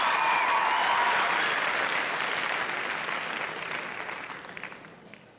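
Large theatre audience applauding, the applause dying away steadily until it is almost silent near the end.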